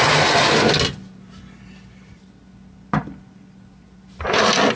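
3D-printed plastic ruler parts handled and slid on a workbench: a scraping rustle about a second long, a single click about three seconds in, and a shorter scrape near the end.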